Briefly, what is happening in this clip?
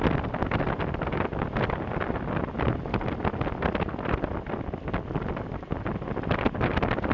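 Wind buffeting a helmet-mounted microphone while riding a motorcycle, with the engine and the tyres on a loose gravel road running underneath and many small crackles throughout.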